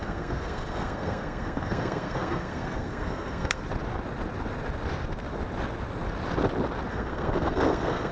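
Wind rushing over the microphone of a moving motorcycle, with the WSK's two-stroke single-cylinder engine running under it. A short sharp click about three and a half seconds in.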